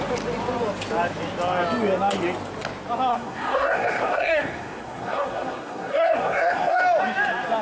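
Voices shouting and calling out during an amateur football match, no clear words, with a few short sharp knocks in the first three seconds.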